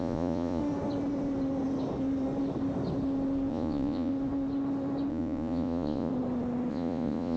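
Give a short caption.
Electric motor and propeller of a homemade RC airplane running steadily as a pitched whine.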